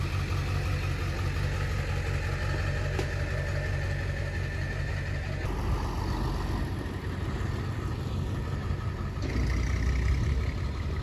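Pickup truck engine running steadily at low revs as it tows a boat trailer over wet pavement.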